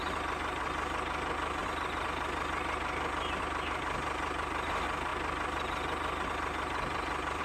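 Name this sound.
engine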